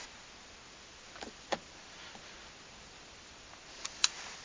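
A few light metal clicks and taps of a screwdriver and small parts against a motorcycle engine crankcase during reassembly: a pair about one and a half seconds in and another near the end, with a soft rustle of handling.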